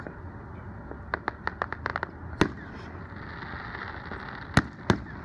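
Fireworks going off: a quick string of about eight crackling pops a little over a second in, then a single loud bang. A hissing crackle follows, and near the end come two loud bangs in quick succession.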